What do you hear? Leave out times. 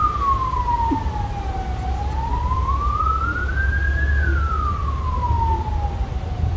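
A siren wailing.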